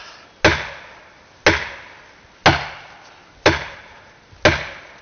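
Fiskars 28-inch chopping axe driven into a hardwood tree trunk in deliberate overstrikes, the composite handle just behind the head taking the hit: about five sharp cracks, one a second, each with a short ringing tail.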